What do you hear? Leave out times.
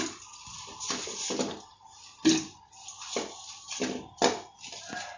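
Chopped apple pieces dropped into milk in a stainless-steel mixer jar: about nine small, irregularly spaced plops and splashes.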